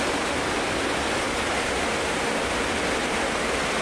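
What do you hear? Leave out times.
Heavy downpour: a loud, steady rush of rain pouring onto the street and roofs.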